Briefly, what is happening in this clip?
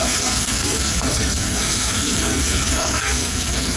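Chopped onion, garlic and green chillies sizzling in hot oil in a steel kadhai, with a metal spatula scraping and tapping against the pan as they are stirred: a steady hiss broken by scattered sharp ticks.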